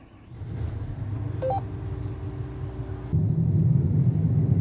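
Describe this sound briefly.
John Deere combine heard from inside the cab: a short beep.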